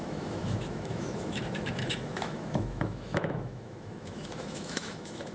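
Light clicks, taps and scrapes of hands working with small tools: ceramic-tipped tweezers tucking cotton wick into the coils of a rebuildable dripping atomizer, then being set down on the tabletop. A steady low hum runs underneath.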